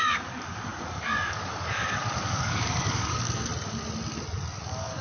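A crow cawing: one loud harsh caw right at the start, then two fainter caws about a second and two seconds in, over a steady low rumble.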